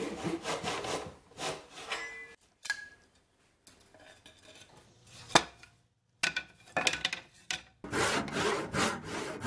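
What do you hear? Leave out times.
Japanese ryoba pull saw ripping down the grain of hardwood held upright in a vise.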